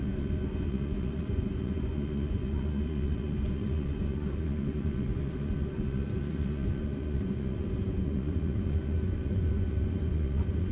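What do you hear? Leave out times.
Boeing 757-300 jet engines at taxi power heard inside the cabin: a steady low rumble with a constant engine whine.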